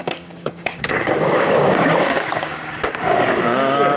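Skateboard wheels rolling over concrete, with scattered clicks and clacks of the board and one sharp, loud clack about three seconds in.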